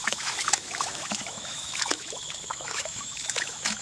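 Irregular splashes and sloshing of shallow muddy water as people wade through it and grope with their hands, over a steady thin high-pitched hum.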